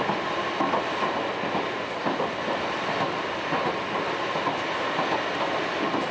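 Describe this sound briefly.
Wakayama Electric Railway 2270 series train running along the line, heard from inside the passenger car: a steady rumble of wheels on rail with clickety-clack over the rail joints.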